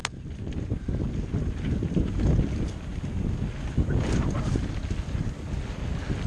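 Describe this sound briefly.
Wind rushing over a helmet-mounted microphone and mountain bike tyres rolling fast over a dirt trail, with a few sharp knocks and rattles from bumps.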